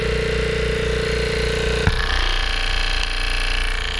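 A ship's two-stage, water-cooled reciprocating air compressor running steadily after an overhaul. About two seconds in there is a sharp knock, and the pitch of the running noise changes.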